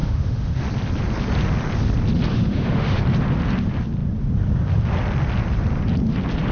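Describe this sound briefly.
Wind buffeting the microphone during a fast downhill ski run, a loud steady low rumble, with the hiss of skis carving on groomed snow swelling and fading with the turns.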